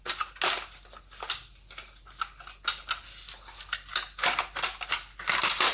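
Irregular clicks and knocks of an M24 gel blaster rifle being handled as its action is fitted back into the stock, with a cluster of louder knocks near the end.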